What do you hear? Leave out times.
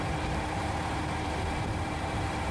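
JR Kyushu 815 series electric train pulling into the platform.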